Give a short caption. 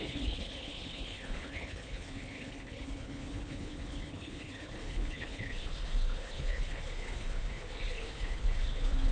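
Forest and lakeside ambience: small birds chirping high and fast.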